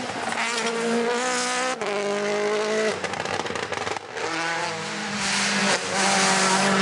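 Hyundai i20 N Rally1 car's 1.6-litre turbocharged four-cylinder engine revving hard, its pitch rising and falling through gear changes as it drives fast along a tarmac stage. The sound jumps abruptly several times where short clips are cut together.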